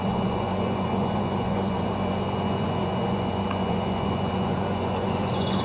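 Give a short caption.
Hot-air rework station blowing steadily, with a low fan hum, as it heats a phone circuit board to desolder the charging connector.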